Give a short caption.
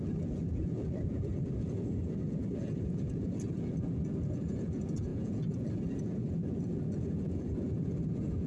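Steady low rumble of jet engines and rushing air heard inside an airliner cabin during a takeoff.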